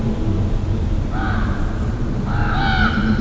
Zielonnka, forest road - crows and incoming storm
(binaural) forest ambience. crows chasing each other and yapping. rumble of incoming storm. sound of a chain saw far away. (sony d50 + luhd pm01bins)
Poland, 27 May 2016